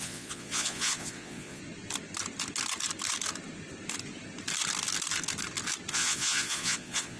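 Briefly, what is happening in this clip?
Plastic Square-1 puzzle being turned quickly by hand.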